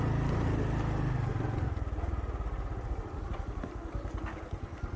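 Motorbike engine running steadily, then dropping to a low, pulsing idle about two seconds in.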